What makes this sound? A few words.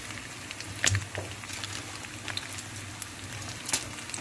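frying steak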